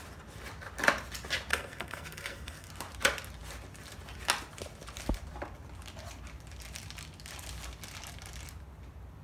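Plastic wrapping crinkling and cardboard rustling as a wrapped kitchen item is lifted out of a shipping box, with scattered sharp crackles that thin out in the second half.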